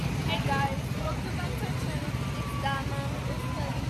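Girls' voices talking over a loud, steady low rumble.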